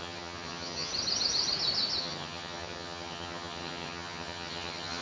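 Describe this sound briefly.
Natural outdoor ambience.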